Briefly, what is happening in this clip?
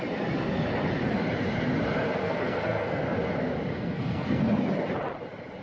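A freight train of double-deck car-transporter wagons passing close by at speed.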